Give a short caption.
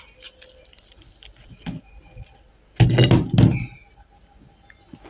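A hand handling crispy fried flour vadas on a plate: scattered small crackles and taps.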